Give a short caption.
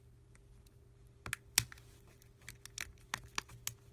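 Scattered sharp clicks and taps, coming in small clusters, of a metal pry tool and plastic phone parts as a Samsung Galaxy S4 with a cracked screen is worked open by hand. A faint steady hum runs underneath.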